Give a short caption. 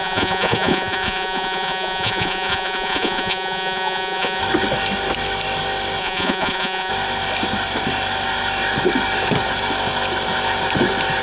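A boat's engine running steadily at a constant pitch, a droning hum with a high whine over it, and light knocks now and then.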